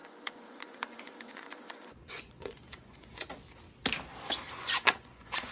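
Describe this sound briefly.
Cardboard model-aircraft box being opened and a clear plastic tray slid out of it.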